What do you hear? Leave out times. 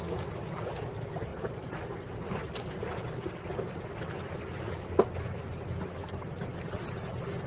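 Steady low rumble of boats motoring on the water.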